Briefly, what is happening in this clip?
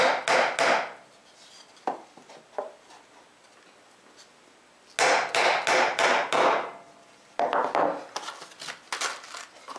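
Claw hammer driving nails into wood.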